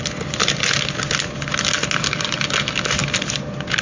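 Irregular crinkling and rustling of a cellophane packet and paper die-cut pieces being handled by hand, a quick run of small crackles and clicks.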